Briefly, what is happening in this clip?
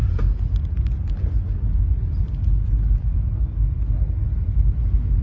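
Steady low rumble of a cargo ship's engine and hull vibration heard inside the wheelhouse while the ship is underway.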